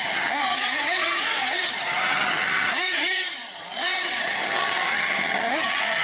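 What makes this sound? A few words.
RC car engine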